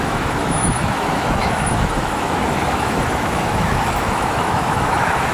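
Steady road traffic noise, an even rush with no distinct events.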